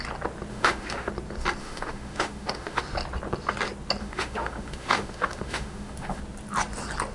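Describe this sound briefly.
A person chewing crisp stir-fried kimchi: a steady run of crunches and small crackles.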